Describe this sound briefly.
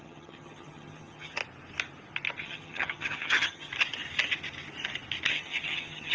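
Small cardboard cosmetics box being pulled open.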